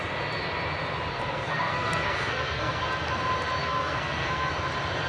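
Airbus A330-200's twin jet engines at taxi power as the airliner rolls along the taxiway: a steady rumble under a high engine whine. One whine rises in pitch about two seconds in, and another starts to climb near the end.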